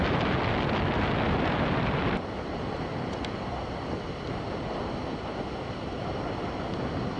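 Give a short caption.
Wind buffeting the camera microphone, a loud, steady rushing noise.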